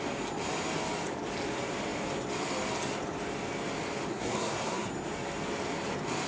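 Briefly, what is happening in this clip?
Flatbed direct-to-garment T-shirt printer running, its print-head carriage sweeping back and forth over the shirt on the platen.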